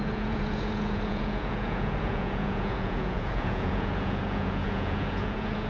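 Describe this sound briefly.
Diesel engines of heavy equipment (a mobile crane and a tracked excavator) running steadily, the engine note shifting slightly up and down.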